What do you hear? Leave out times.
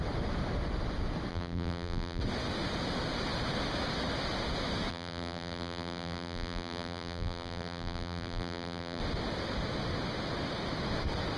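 Muddy floodwater rushing and washing across a paved parking lot as a steady rushing noise.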